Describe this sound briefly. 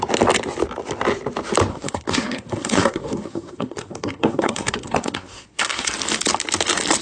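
Cardboard packaging of a Breyer model horse box being handled and torn by hand, in irregular bursts of crackling, rustling and small clicks with short pauses between.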